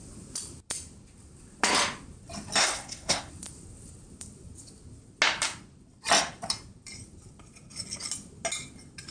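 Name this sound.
metal parts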